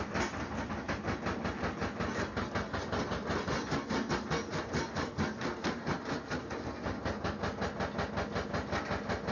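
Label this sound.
grizzly feeder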